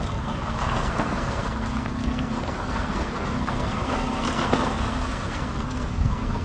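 Small waves lapping and splashing against a seawall and wooden dock pilings, with wind rumbling on the microphone and a faint steady hum underneath.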